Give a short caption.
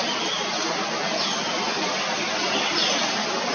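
Steady outdoor background hiss with faint, scattered short chirps of small birds.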